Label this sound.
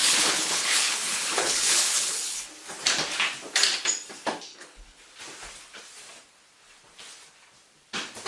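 laundry machine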